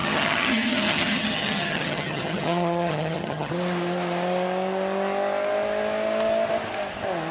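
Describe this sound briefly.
BMW E30 rally car's engine under hard acceleration on gravel. The revs dip early.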